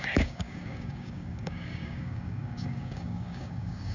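A sharp knock about half a second in, just after a smaller tick, followed by a low steady hum.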